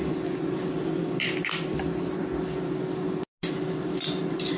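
A few short clinks of dishes and utensils, about one and a half seconds in and again a little after four seconds, over a steady background hum. The sound cuts out completely for a moment about three and a half seconds in.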